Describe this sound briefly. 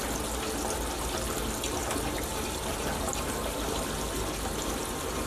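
Steady rushing noise like trickling or running water.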